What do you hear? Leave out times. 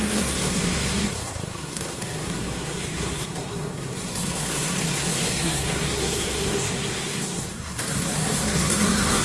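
Harbor Freight Predator 212 single-cylinder four-stroke engine on a small go-kart running under load. Its revs sag and climb back again several times as the throttle is eased off and reopened.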